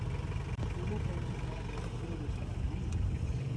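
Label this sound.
car engine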